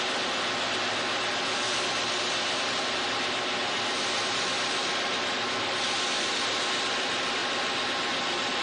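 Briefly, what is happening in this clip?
Large CNC floor-type horizontal boring mill running in a machine shop: a loud, steady mechanical drone with a low hum and a constant whine over it, unchanging throughout.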